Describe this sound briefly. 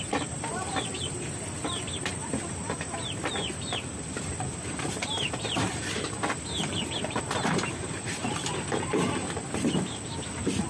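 Chickens clucking, with scattered light knocks and clicks.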